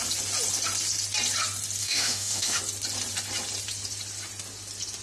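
Chopped garlic sizzling in hot oil in a wok, stirred with a metal spatula that scrapes and clicks against the pan, with one sharp clack about two seconds in. A faint steady low hum runs underneath.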